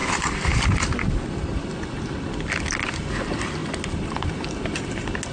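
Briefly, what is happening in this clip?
Plastic pouch of dog treats crinkling as it is handled, with crackles and crunches.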